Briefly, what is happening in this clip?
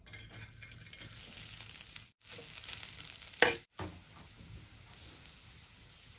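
Grated coconut sizzling in a hot pan as it is stirred and scraped with a metal spatula.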